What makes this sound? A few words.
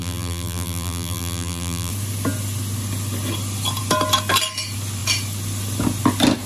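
frying food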